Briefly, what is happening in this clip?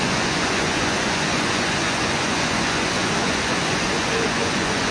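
Brooks Falls, a low river waterfall, and the rapids below it rushing steadily, with no let-up.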